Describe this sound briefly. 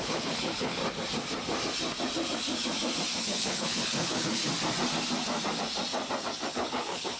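1937 Hunslet steam locomotive working hard under load, its exhaust beating rapidly and evenly, with steam hissing from the cylinder drain cocks.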